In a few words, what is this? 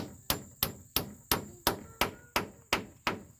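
hammer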